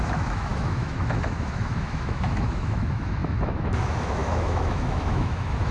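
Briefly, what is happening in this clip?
Wind rushing over the camera's microphone while cycling, mixed with traffic noise from the adjacent roadway.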